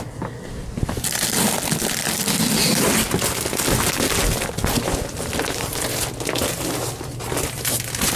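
Crinkling and rustling of cross-stitch kit packaging being handled, irregular and coming and going, loudest about one and a half seconds in and again around three seconds.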